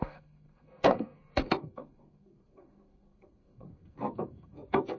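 Steel handcuffs being fastened and handled: a few sharp metallic clicks and knocks. One comes about a second in, a quick pair follows, and another cluster comes near the end.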